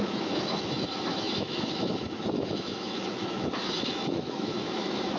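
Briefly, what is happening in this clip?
BR Standard 2-6-4T steam tank engine pulling its train away from a station.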